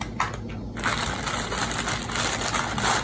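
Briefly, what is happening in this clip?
Crinkling of a thin plastic graham-cracker sleeve being opened and handled.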